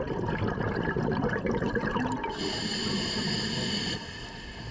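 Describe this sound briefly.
Underwater sound of a scuba diver breathing through a regulator.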